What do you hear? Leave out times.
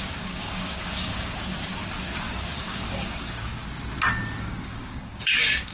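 Eggplant strips shallow-frying in oil in a wok.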